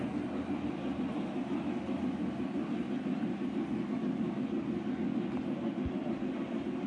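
Model train running on a layout: a steady rumble of motor and wheels on the track, with a few faint low thumps near the end.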